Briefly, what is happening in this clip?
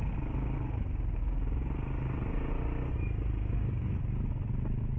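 ATV (quad bike) engine running under way on a dirt trail, its pitch and loudness rising and easing off several times as the throttle changes.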